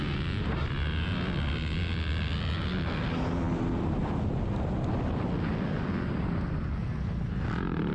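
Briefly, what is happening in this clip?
Motocross dirt bike engine revving hard and falling off again and again as the bike is ridden around the track.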